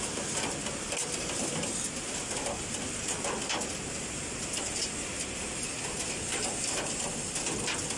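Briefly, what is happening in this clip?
Typhoon rain falling steadily: an even hiss dotted with many small, sharp drop impacts.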